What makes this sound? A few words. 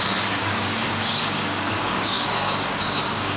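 bird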